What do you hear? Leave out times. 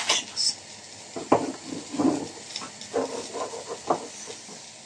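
A long, thin wooden rolling pin working a sheet of dough on a tabletop: irregular knocks and thuds as the pin is rolled, lifted and set down, with soft rubbing between them.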